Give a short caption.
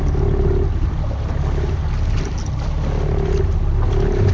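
Evinrude 90 outboard motor running steadily at low speed, with sea and water noise around the hull.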